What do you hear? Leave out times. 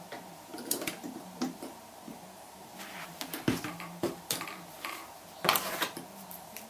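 Hand-cranked antique G.J. Olsen sewing machine, built around 1910, stitching through cloth.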